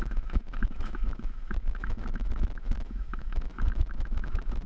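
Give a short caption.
Mountain bike rattling and clattering over a rough, stony dirt trail, heard from a camera mounted on the bike, with wind rumble on the microphone.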